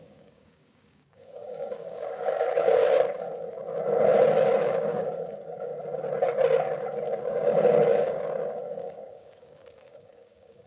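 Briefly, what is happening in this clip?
Radio-drama vocal effect of an invisible beast moaning and sobbing as it struggles.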